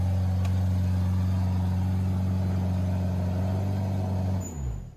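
A 4x4 SUV's engine held at steady high revs with its mud-terrain tyres spinning and flinging mud as it struggles up a slippery muddy climb. Near the end the revs drop and the engine sound dies away as the driver lets off.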